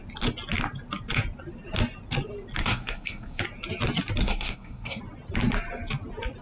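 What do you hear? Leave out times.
Foil wrapper of a Pokémon TCG booster pack crinkling and tearing as it is worked open by hand: irregular crackles and clicks.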